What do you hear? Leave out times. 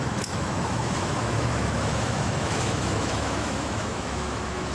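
Steady road traffic noise, with the low hum of vehicle engines swelling and fading as they pass.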